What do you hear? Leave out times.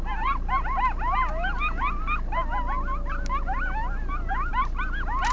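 Coyotes yipping and howling together, many quick rising and falling yips overlapping throughout.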